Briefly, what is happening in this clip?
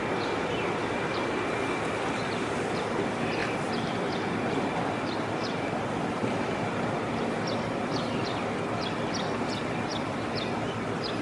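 Steady distant harbour rumble.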